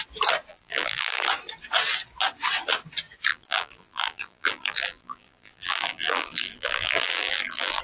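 Close-miked chewing of a crisp food, with crunches in irregular runs that are densest about a second in and again near the end. The food is a mayonnaise-dressed kelp-noodle (cheonsachae) salad, described as crunchy.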